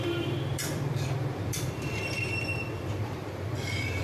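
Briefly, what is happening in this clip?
Metal spatula stirring and scraping in a stainless-steel kadai of thin mustard gravy, with several sharp clinks against the pan and a few short high squeaks of metal on metal, over a steady low hum.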